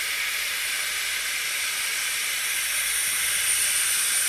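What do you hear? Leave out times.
Snowmaking guns blowing with a steady hiss.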